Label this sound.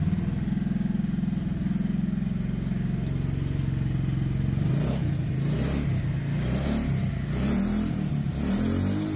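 buggy engine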